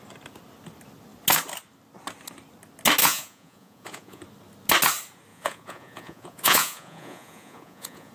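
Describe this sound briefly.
Brad nailer firing brads into thin wooden boards.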